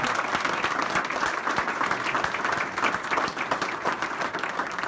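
A small crowd applauding: many hands clapping steadily, fading out just after the end.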